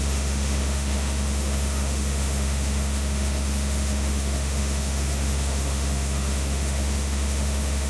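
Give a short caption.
Large band sawmill running with a loud, steady deep hum as a big trembesi (rain tree) slab is pushed through the blade.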